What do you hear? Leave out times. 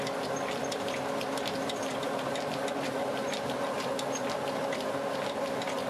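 Old belt-driven wooden rice mill running: a steady mechanical hum with a constant fast rattle and ticking from the flat drive belts, pulleys and mill mechanism.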